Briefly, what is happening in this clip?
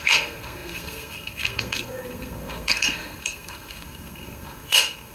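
Plastic clicks and rattles of a GoPro Hero 9 being pressed into a Ulanzi plastic cage.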